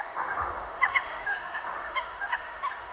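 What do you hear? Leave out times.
A large flock of water birds calling all at once: a dense, continuous chatter of short overlapping calls.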